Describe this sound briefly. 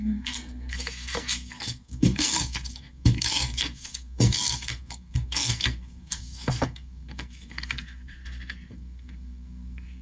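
Cardstock and paper being handled on a desktop while a card is assembled.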